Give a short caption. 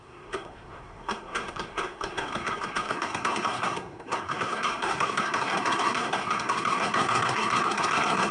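Hand-cranked Essex miniature toy sewing machine stitching a single-thread chain stitch through fabric: a rapid, even clatter of needle-bar strokes.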